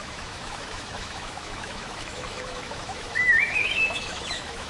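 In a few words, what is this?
bird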